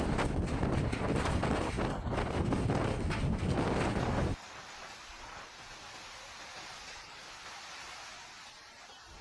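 Typhoon wind buffeting a phone microphone in a loud, rumbling roar. About four seconds in, it cuts off abruptly to a much quieter, steady hiss of wind and rain.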